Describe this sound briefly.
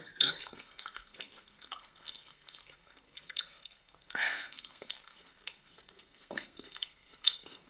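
Close-up chewing of gristly steak: wet mouth sounds and crunching.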